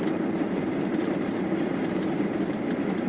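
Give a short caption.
Steady cabin noise inside a Boeing 737-800 descending toward landing: its CFM56 engines and the rush of air over the fuselage, with a faint steady whine.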